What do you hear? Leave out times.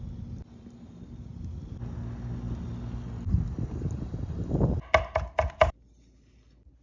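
Chef's knife chopping garlic on an end-grain wooden cutting board, in quick runs of sharp strokes, between stretches of a steady low hum.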